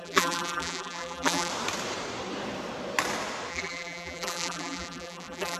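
Badminton rally: six sharp racket hits on the shuttlecock, a second or so apart, each with a short echo from the large hall, with a couple of brief high shoe squeaks on the court between them.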